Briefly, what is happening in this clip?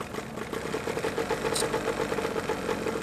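Old 15 hp Evinrude two-stroke outboard, a two-cylinder, being pull-started cold on choke. The first pull does not catch.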